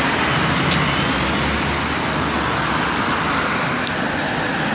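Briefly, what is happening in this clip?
A bus's diesel engine running steadily under road and traffic noise.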